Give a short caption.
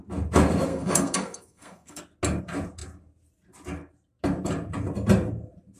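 Tools and metal parts clattering and scraping inside a gas dryer's sheet-metal cabinet, in irregular bursts with sharp knocks.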